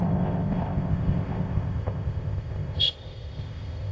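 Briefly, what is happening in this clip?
TVS Apache RR 310's single-cylinder engine running under a rush of wind noise while riding.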